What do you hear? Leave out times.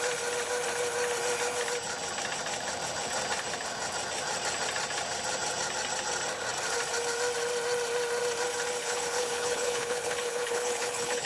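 Waltham Watch Company automatic screw machine, belt-driven, running through its screw-making cycle with a steady clatter of cams, gears and slides.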